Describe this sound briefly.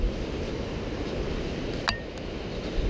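Hiker walking on a dirt trail: footsteps and gear rustle over a steady low noise.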